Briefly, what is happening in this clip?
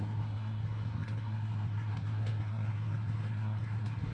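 Lynx snowmobile engine running at a steady idle.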